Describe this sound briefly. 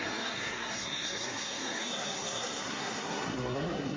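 Twin-engine fighter jets, an F/A-18 Hornet among them, passing low overhead. The jet noise is loud, with a high whine that falls in pitch as a jet goes over.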